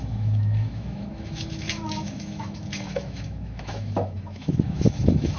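Boiled eggs being cracked and peeled by hand, with short clicks of shell, over a low steady hum; a small child's voice comes in near the end.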